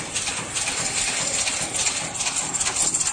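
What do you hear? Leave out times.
Aerosol can dome and cone making machine running: a fast, even clatter of repeated strokes over a steady mechanical hum, the clatter easing into a more even hum with a high hiss in the later part.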